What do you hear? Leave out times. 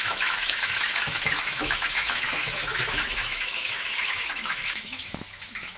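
Chicken pieces deep-frying in hot oil in a pan: a steady, dense sizzle full of fine crackles.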